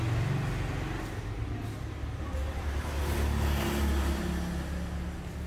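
An engine running with a low, steady hum that grows to its loudest about three seconds in and then eases off.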